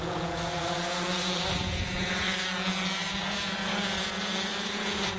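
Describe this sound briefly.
Rakuten's Tenku multirotor delivery drone, its propellers humming steadily as it hovers and climbs, with a few low rumbles of wind on the microphone.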